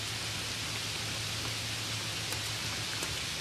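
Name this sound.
background noise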